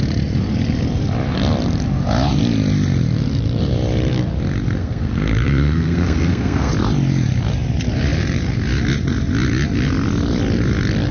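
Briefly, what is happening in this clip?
Motocross dirt bike engines revving hard, the pitch climbing and falling again and again as the bikes accelerate and launch off the jumps.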